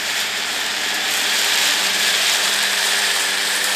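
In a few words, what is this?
tractor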